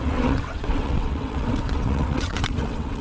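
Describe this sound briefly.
Mountain bike rolling down a dirt trail: a steady rumble of tyres on dirt and wind on the microphone, with frequent clicks and rattles as the bike goes over bumps and rocks.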